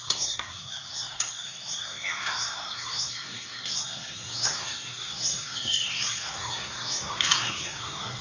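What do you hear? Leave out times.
Birds chirping.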